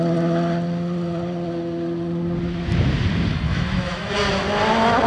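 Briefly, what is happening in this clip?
Rally cars at full throttle on a gravel stage, one after another, engines revving up and down through gear changes.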